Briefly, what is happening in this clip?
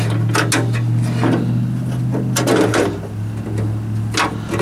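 Metal door latch and its linkage rods clicking, knocking and scraping against the sheet-metal of a Jeep Wrangler YJ half door as the latch is worked by hand back into the door cavity: irregular clicks over a steady low hum.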